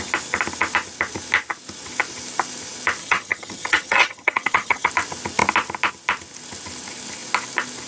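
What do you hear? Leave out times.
Wooden pestle pounding and mashing cooked white beans in a wooden bowl.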